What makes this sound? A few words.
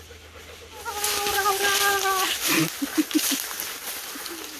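dog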